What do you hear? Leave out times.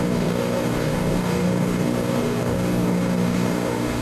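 Steady electrical mains hum, a stack of even tones, from the hall's microphone and sound system.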